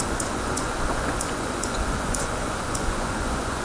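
Scattered light clicks from a computer keyboard and mouse, about seven spread irregularly, over a steady background hiss.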